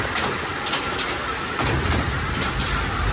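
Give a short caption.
Narrow-gauge train running, heard from aboard, with irregular sharp clicks from the wheels on the track over a low rumble.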